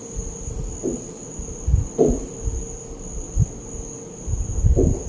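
Chalk drawing wavy lines on a chalkboard: soft, irregular taps and scrapes of the stroke. A steady high-pitched whine runs underneath.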